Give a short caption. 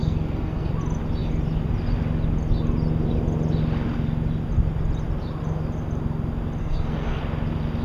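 Lagoon shore ambience: a steady low rush of wind and shallow water, with scattered high chirps of small birds.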